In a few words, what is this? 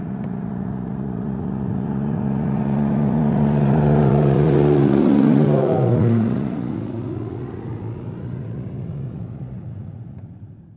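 race truck engine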